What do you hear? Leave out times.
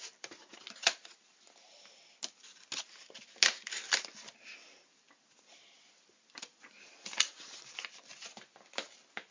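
Pokémon card pack packaging being worked open by hand: irregular crinkling of plastic and card, with many sharp clicks and snaps as it is torn and pried.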